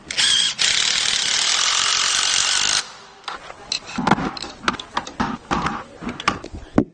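A cordless DeWalt impact driver with a right-angle attachment drives a concrete screw into the pocket door frame's floor bracket. A short burst comes first, then about two seconds of steady, rattling hammering. After that there are scattered light clicks and knocks.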